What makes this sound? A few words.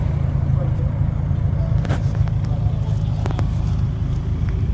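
voices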